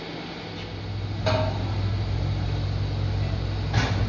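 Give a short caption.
Steady hum of milking-shed machinery.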